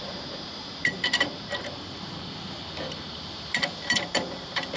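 A spanner and bolts clinking against a steel trailer coupling being fitted: a cluster of sharp metal clinks about a second in, and more, the loudest, about a second before the end.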